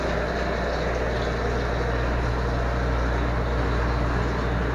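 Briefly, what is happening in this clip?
Commercial door-type dishwasher running its wash cycle.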